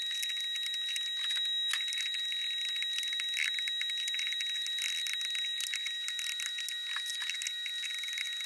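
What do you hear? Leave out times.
Sped-up kitchen food-prep sounds: quick, irregular clicks and taps of a knife on a plastic cutting board, with the odd clink, over a steady high whine.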